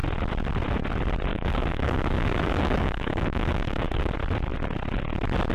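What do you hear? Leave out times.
Yamaha XT660Z Ténéré's single-cylinder engine running at a steady pace on a dirt track, mixed with heavy wind buffeting on the microphone. Loud and steady, with no distinct events.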